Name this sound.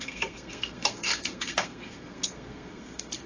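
trading card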